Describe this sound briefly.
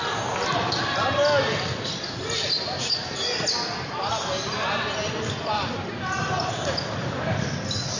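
Basketball game sounds on a hardwood gym floor: the ball bouncing, sneakers squeaking and voices calling out, all echoing in a large gym.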